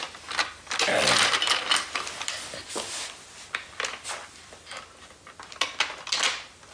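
Light plastic clicks and knocks as a Lionel Little Lines toy locomotive is handled and set back on its plastic track. A short voice sound comes about a second in.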